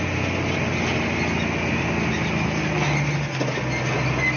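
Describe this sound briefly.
Heavy diesel engine running steadily at raised revs while a Fuso truck pulls a rice combine harvester on a taut tow cable.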